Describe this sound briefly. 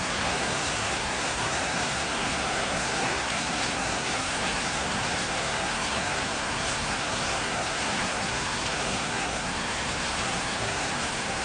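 Steady rain falling on an iron roof and wet ground, an even continuous patter.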